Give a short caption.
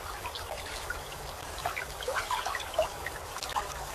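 Water splashing and trickling in many small, irregular splashes over a low, steady rumble.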